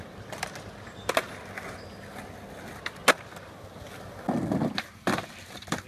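Skateboard wheels rolling over hard ground, with a few sharp clacks of the board and trucks hitting the ground. The loudest clack comes about three seconds in, and the rolling grows louder for a moment shortly after.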